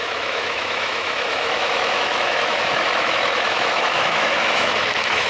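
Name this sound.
car engine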